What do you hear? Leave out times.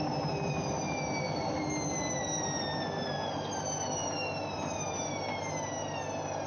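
Front-loading washer dryer's spin winding down: a high motor whine glides steadily downward in pitch as the drum slows, over a low rumble, growing gradually quieter.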